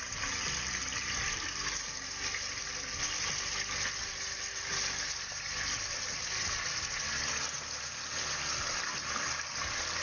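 Freshly washed raw mutton pieces sizzling in hot oil in an aluminium pressure cooker as they are tipped in and stirred: a steady, dense frying hiss.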